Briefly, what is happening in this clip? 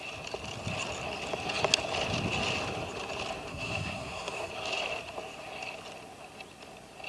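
Caged red-legged partridge call-bird calling in bouts of rapid, harsh notes.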